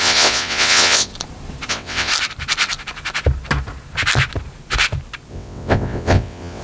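Dry cat kibble rattling into a plastic bowl for about a second and a half, followed by scattered sharp clicks and knocks of the bowl and kibble on the floor, the loudest near the end.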